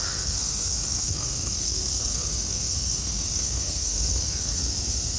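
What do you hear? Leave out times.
Crows cawing.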